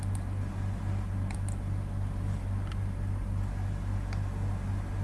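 Steady low hum of background recording noise, with a few faint short clicks.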